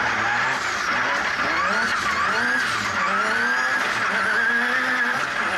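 Turbocharged off-road racing buggy's engine revving hard, its pitch climbing and falling as the throttle works, with a high whine that follows the revs and tyre noise from the dirt. The engine dips briefly right at the start. It is running on wastegate spring pressure only, well down on its usual boost.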